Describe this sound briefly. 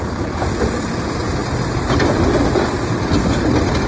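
Automated side-loader garbage truck running at the curb while its hydraulic arm lifts a wheeled trash cart and tips it over the hopper. The engine grows louder as the arm works, with clunks and rattles from the cart and its contents.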